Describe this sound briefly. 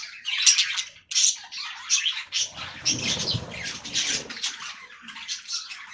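A flock of budgerigars chattering in quick, high chirps and squawks, with a couple of brief pauses.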